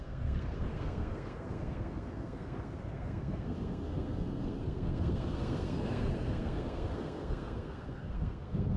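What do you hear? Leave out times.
Strong wind buffeting the microphone over surf breaking and churning against the rocks, rising and falling in gusts and swells.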